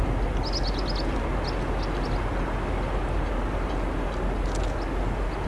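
Steady low rumble of a passing cruise ship's engines, with a few short, high bird chirps in the first half.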